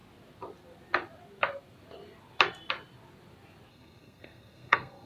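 The edge of a white plastic spoon cuts down through soft set rice and clicks against a stainless steel plate: about six faint, sharp clicks at irregular intervals as the rice cake is scored into pieces.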